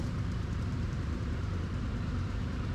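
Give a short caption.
BMW R1200GS Adventure's flat-twin engine running steadily at low revs as the motorcycle is ridden slowly across a ferry's vehicle deck.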